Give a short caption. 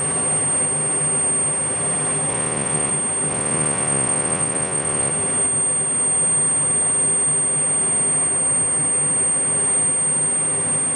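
Gas furnace burners lighting and burning, with a steady high-pitched whistle that starts just as they ignite and holds unchanged over the rushing of the flames and fans.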